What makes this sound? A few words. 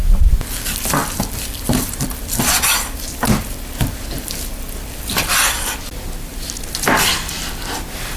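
kitchen knife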